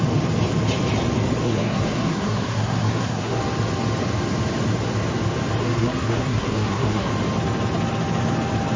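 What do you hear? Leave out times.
Diesel-electric locomotive (PNR DEL 921) idling: a steady, low diesel rumble with a faint steady whine above it.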